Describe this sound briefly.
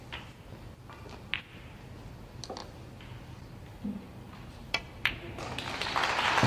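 A few sharp clicks of snooker balls being struck.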